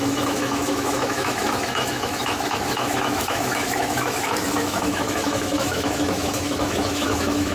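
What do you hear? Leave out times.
Hand-cranked metal meat grinder churning soft jelly, a wet squelching and crackling as it is forced through the perforated plate, over a steady low hum.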